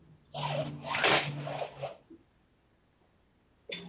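A short burst of breath from a person, building up and then bursting out in one sharp, loud peak about a second in, then trailing off.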